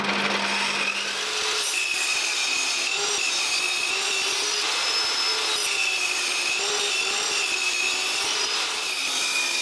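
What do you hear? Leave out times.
A few light knocks as a board is handled.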